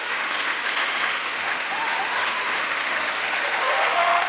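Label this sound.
applause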